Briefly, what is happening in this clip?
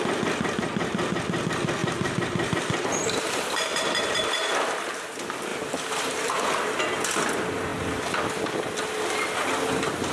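Heavy hydraulic breaker hammer (a 4000 kg unit on an excavator) pounding reinforced concrete, in long runs of rapid, even blows with short pauses between them.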